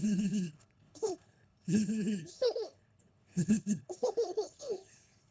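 Laughter in about six short, choppy bouts: a small child giggling, mixed with lower-pitched adult laughing.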